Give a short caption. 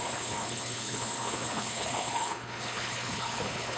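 Haas VF-6/40 CNC vertical machining center running, with a steady hiss and low hum.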